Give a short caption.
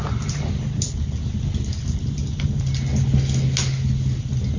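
Hand saddle stitching of leather: scattered small clicks and rustles as needles and thread are pushed through punched holes and drawn tight, over a steady low hum.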